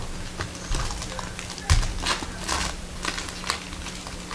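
Foil trading-card pack wrapper being crinkled and torn open: a run of faint, sharp crackles that starts about half a second in and fades out near the end.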